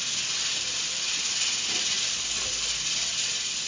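Steady high hiss of steam from a pressure cooker at pressure.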